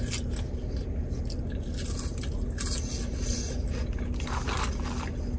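Close-up chewing and biting on KFC fries, with a few short crunches scattered through the chewing, over a steady low hum.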